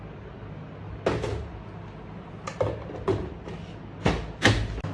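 A series of sharp knocks and clacks, about seven in all, from a stainless-steel mixer-grinder jar and its lid being handled and set down on a steel counter; the loudest comes near the end.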